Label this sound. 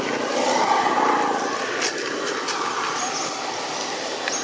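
vehicle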